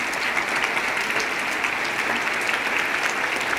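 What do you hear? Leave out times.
Audience applauding steadily, many hands clapping together at an even level.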